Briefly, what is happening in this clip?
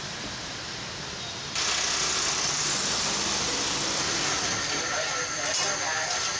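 Steady street traffic noise from passing motor scooters, with indistinct voices in the background.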